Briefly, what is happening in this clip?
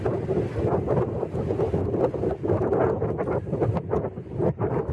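Wind buffeting the camera microphone.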